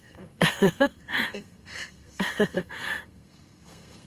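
A voice in several short, quiet bursts over the first three seconds, like low untranscribed speech or murmured vocal sounds, then faint room tone.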